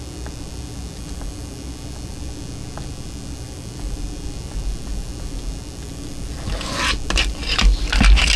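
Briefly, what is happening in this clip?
Low steady room hum.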